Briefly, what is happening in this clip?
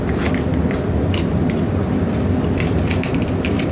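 Cooked lobster tail handled by hand, with its shell being pulled apart: scattered small clicks and crackles.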